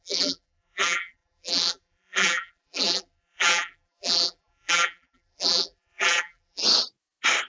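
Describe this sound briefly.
A woman's rapid, forceful breathing in a yoga breath-of-fire exercise.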